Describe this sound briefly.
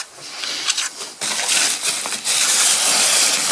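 Handling noise from a hand-held camera being swung about: irregular rustling and crackling of clothing against the microphone, with sharp clicks.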